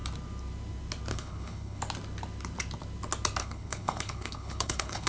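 Typing on a computer keyboard: a faint, uneven run of keystroke clicks.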